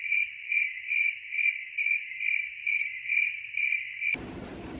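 Cricket chirping: one steady high-pitched trill that pulses about three times a second, cut off abruptly near the end and followed by a steady hiss.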